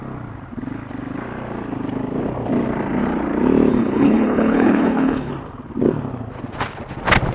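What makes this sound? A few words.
dirt bike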